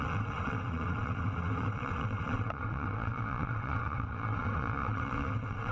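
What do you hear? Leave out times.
Motorcycle engine running steadily at road speed, with rushing wind noise over the microphone.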